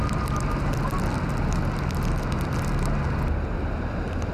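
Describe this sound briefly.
Outdoor city ambience in a snowstorm: a steady low rumble of traffic with wind on the microphone.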